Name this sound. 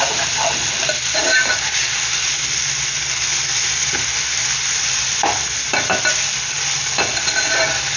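frying food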